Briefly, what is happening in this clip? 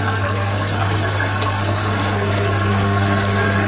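Indesit front-loading washing machine running: a steady low hum under an even rushing noise.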